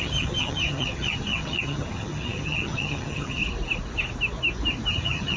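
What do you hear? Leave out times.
Ducklings peeping.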